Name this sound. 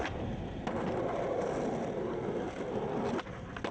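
skateboard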